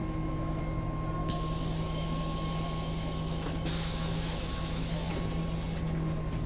l'viv, trolleybus ride - line 10 from sykhiv to the university (part II)